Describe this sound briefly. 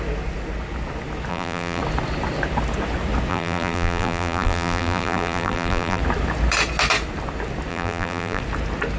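Chicken and potato stew simmering in an electric cooking pot over a steady low hum, with scattered sharp clinks of a utensil on the dishes.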